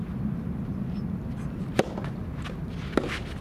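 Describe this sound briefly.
Sharp taps of a rubber soft tennis ball.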